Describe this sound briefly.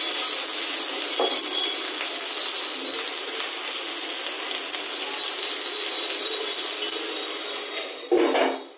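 Mixed vegetables sizzling in hot oil in a stainless-steel kadai, stirred with a wooden spatula that knocks and scrapes against the pan.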